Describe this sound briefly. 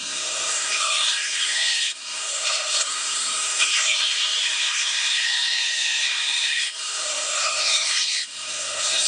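Electric woodworking machine cutting a small wood block: its motor whine sags in pitch as the cutter bites and climbs back between passes, over the hiss of wood being cut.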